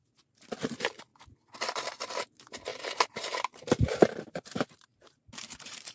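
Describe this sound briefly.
Plastic snack wrappers and clear plastic bags rustling as they are handled and packed, in long runs with quieter gaps.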